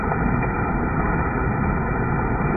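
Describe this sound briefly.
Muddy floodwater in a swollen creek pouring over a small rock-ledge waterfall into a churning pool: a steady, low rushing.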